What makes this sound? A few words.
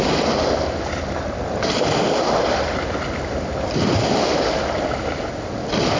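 waves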